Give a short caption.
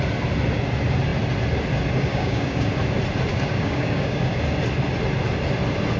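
Freight train of covered hopper wagons rolling steadily across a railway bridge: a continuous low rumble of wagon wheels on the rails.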